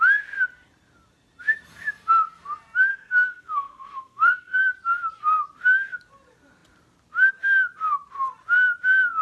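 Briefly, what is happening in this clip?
A whistled tune in short phrases with pauses between them: a person whistling together with a pet galah cockatoo.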